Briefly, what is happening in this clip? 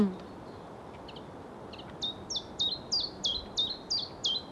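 Common chiffchaff singing.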